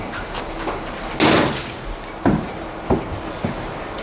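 Heavy metal hatch door being unlatched and swung open by its lever handle: one loud clunk about one and a half seconds in, then a few lighter knocks.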